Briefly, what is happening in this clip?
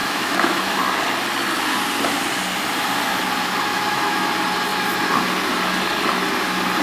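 Yeedi K600 robot vacuum running: a steady whir of its suction fan and brushes, with a few faint ticks.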